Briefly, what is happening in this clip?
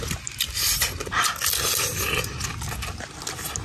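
Two people eating crispy fried chicken feet and fresh lettuce: irregular crunching and chewing with sharp crisp bites.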